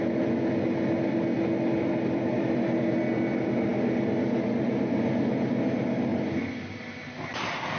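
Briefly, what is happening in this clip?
Roll forming machine for punched steel channel running with a steady, loud hum.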